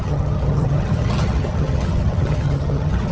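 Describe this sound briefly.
Adtranz C801 light-rail car heard from inside the cabin.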